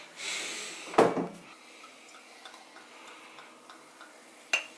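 Prosecco poured from the bottle into a glass champagne flute, the wine fizzing and foaming with faint ticking bubbles. There is a knock about a second in and a single sharp glassy click near the end.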